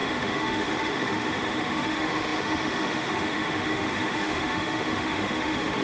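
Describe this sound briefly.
Jet airliner cabin noise during the taxi: the engines at taxi power and the cabin air running steadily, a constant rushing drone with a steady whine over it.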